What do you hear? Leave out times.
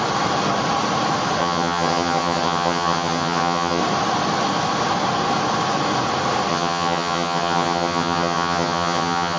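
JQ9060 laser cutting machine running steadily during its pen-marking pass: an even mechanical hum with a few faint steady whining tones.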